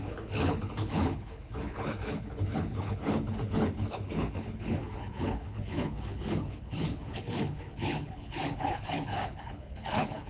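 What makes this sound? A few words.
scraping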